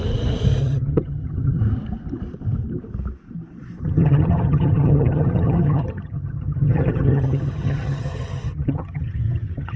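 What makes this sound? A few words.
underwater bubbling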